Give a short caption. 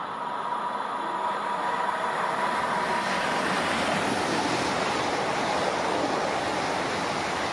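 A Deutsche Bahn ICE high-speed train approaching and passing through the station at speed.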